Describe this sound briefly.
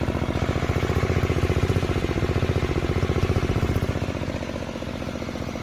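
Field Marshal 5 hp single-cylinder diesel engine on a water-pump set, running steadily with an even, rapid chugging beat.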